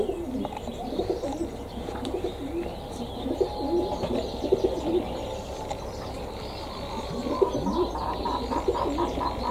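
Domestic pigeons cooing: many short, low coos overlapping, one after another.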